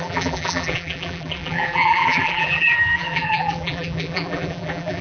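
Afghan shepherd-dog puppy giving one long whine of about two seconds, dipping in pitch at the end, after a few sharp taps in the first second.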